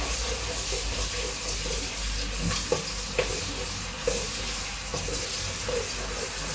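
Food sizzling in a hot pan while it is stirred, with a few knocks of the utensil against the pan about two and a half seconds in.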